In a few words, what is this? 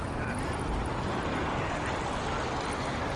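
wind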